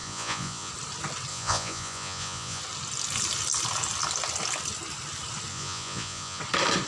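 Crab pieces in red chilli sauce sizzling in a frying pan, with a thin stream of water poured in around the middle. A single knock about one and a half seconds in, and near the end a wooden spatula scrapes and stirs the pan.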